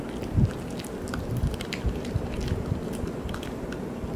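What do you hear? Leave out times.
A poodle chewing a Virbac C.E.T. VegiDent dental chew: irregular crunches and clicks of teeth on the chew, with a few louder bites.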